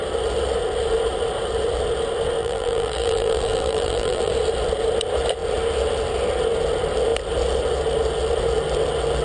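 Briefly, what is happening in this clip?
Wind rushing over the microphone of a camera mounted on a road bike riding at speed, a steady low buffeting rumble under a constant hum.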